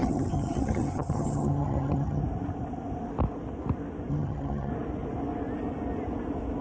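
Low, steady outdoor rumble with a faint hum, broken by three sharp knocks: one about a second in, then two close together around three to three and a half seconds in.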